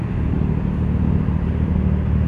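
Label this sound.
ship engine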